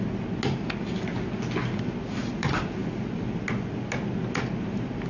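Sharp metallic clicks of a lock pick and tension wrench working the pins inside a pin-tumbler lock cylinder, about six irregular clicks with the two loudest about a half and two and a half seconds in.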